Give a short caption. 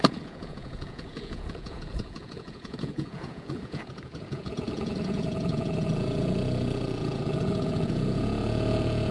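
Small Tohatsu tiller outboard motor pushing an inflatable boat.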